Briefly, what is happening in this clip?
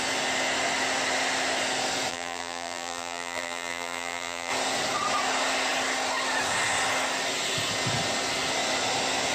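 Handheld hair dryer blowing: a loud, steady rush of air over a low motor hum.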